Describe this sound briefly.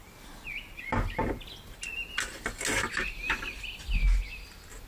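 Small metal parts of a rusty steel lamp clicking, clinking and scraping as it is taken apart with a screwdriver and pliers.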